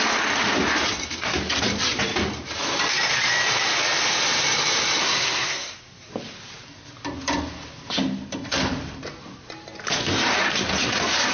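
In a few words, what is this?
banding machine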